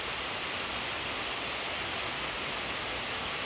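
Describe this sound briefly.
A steady, unchanging hiss, with nothing else standing out.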